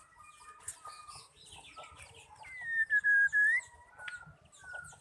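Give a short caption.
Female white-rumped shama calling.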